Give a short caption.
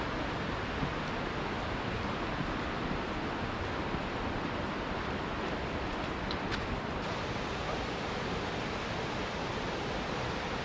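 Steady rushing roar of water from the Hidden Falls cascade and its rocky creek, its tone shifting slightly at several cuts.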